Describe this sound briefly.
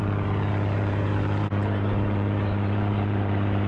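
Outrigger boat's engine running steadily under way, a constant low drone, over rushing wind and water.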